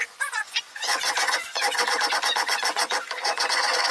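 Hand rasp scraping over an oak knife handle in quick back-and-forth strokes, shaping the wood. There is a short pause about half a second in, then steady rasping.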